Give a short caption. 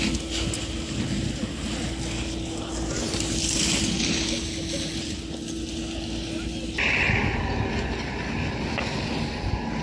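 Skis sliding and scraping over snow, with wind on the microphone.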